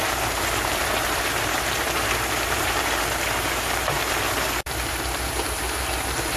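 Vegetables sizzling in hot oil in a frying pan as they are stir-fried, a steady crackling hiss. There is one sharp click about four seconds in, and the sound breaks off for an instant just past five seconds.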